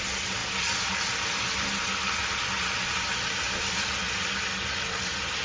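Cubed beef sizzling steadily in oil in a hot frying pan.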